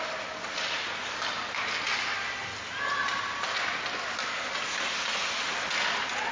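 Ice hockey play: skates scraping the ice and sharp clicks of sticks striking the puck and ice, scattered throughout, over a steady hum of rink noise, with a few voices calling out.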